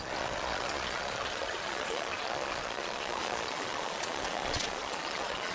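Steady rush of flowing stream water, with one sharp click about five seconds in.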